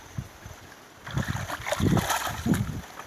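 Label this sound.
water splashing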